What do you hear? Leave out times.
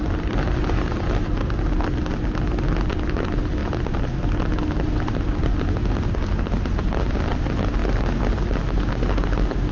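Steady rain with a dense patter of drops.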